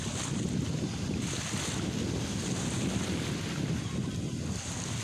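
Wind buffeting the microphone in a steady low rumble, over the wash of small waves in shallow sea water.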